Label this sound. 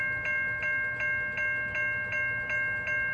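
crossing bell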